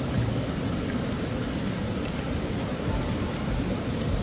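Steady rush of a fast-flowing mountain river: an even noise with a low rumble underneath.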